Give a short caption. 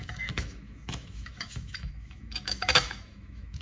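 Small metal parts and a screwdriver clicking, tapping and scraping as a crossbow's metal magazine is put together by hand: irregular light knocks and clinks, some with a brief metallic ring.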